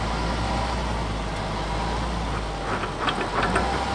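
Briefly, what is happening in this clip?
Range Rover L405 engine running under load as the SUV crawls up a steep sandy slope, with a steady low hum and a few swells where it works harder.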